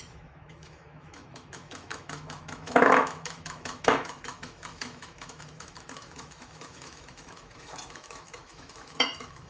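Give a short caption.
Wire whisk beating against a ceramic bowl in rapid ticking strokes, with a few louder knocks. This is an egg, sugar and cornstarch mixture being whisked as hot lemon juice is tempered into it so the eggs don't cook.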